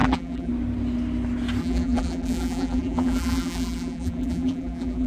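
A paper colouring-book page being handled and turned, a soft rustle about halfway through, with a couple of light clicks of fingers on the paper near the start. A steady low hum runs underneath.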